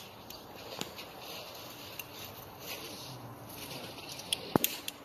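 A few short, sharp clicks and light handling noise from a PVC pipe cutter being handled and set against a PVC pipe. The loudest click comes near the end.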